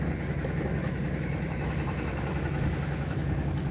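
A steady low mechanical drone like an engine running, with a few faint clicks near the end.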